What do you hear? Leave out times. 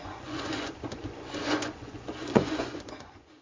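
Hand-handling noises from a plastic sink drain pipe and its slip nut being gripped and twisted: faint rubbing and scraping with scattered clicks.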